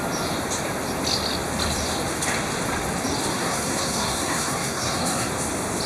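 Steady outdoor background hiss with scattered short, high-pitched chirps coming at irregular intervals.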